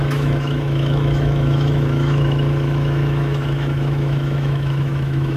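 Vehicle engine running steadily at cruising speed as a hum that holds one pitch, over low wind noise from travelling along the road.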